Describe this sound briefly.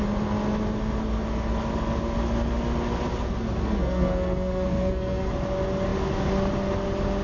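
Race car engine under hard acceleration heard from the cockpit, over wind and road noise.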